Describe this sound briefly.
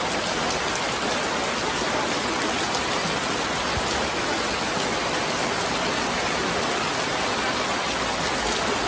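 Steady rain falling on wet stone paving and grass, an even hiss of many drops.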